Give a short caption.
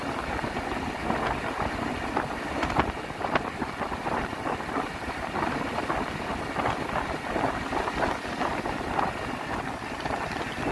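Steady noise of a vehicle on the move, engine and tyres on the road, with wind buffeting the microphone and a constant scatter of small rattles.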